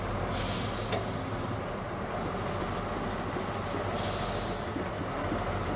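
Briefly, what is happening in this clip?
Tatra 813 8x8 truck's engine running steadily under load while the truck crawls over a steep dirt obstacle. About six short sharp hisses of released compressed air, from its air brakes, cut through the engine sound.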